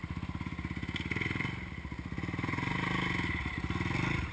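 Yamaha dirt bike engine idling with an even putter of firing pulses, swelling twice in level about a second in and again around three to four seconds in.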